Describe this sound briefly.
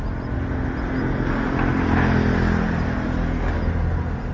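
Road traffic.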